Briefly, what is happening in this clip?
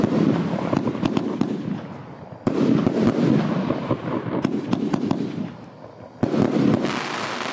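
Riakeo 'Shameless' 101-shot, 30 mm-tube firework compound firing: a rapid, continuous barrage of shots launching and bursting.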